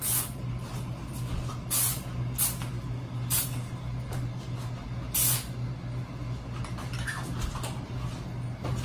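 About five short spritzes from a spray bottle, quick hissing bursts a second or so apart, most in the first six seconds, over a steady low hum.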